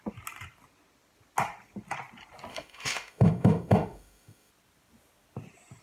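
Plastic toys being handled and set down on the floor: scattered clicks and knocks, with three heavy thuds in quick succession a little past halfway.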